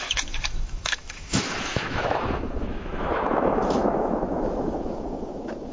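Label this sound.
clicks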